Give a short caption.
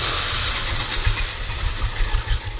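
Racing kart engine on a cadet kart at race pace.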